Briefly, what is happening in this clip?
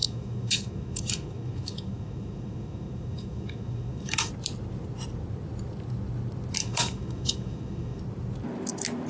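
Mechanical keyboard switches (Boba U4T) snapping one by one into an FR4 switch plate and Kailh hotswap sockets, each seating with a sharp click.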